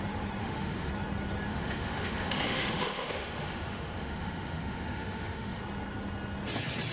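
Steel tie-down chains clinking and rattling against an aluminium cargo floor as they are hooked up to secure a vehicle, with a brighter jangle about three seconds in. Under them runs a steady loud machinery hum that cuts off near the end.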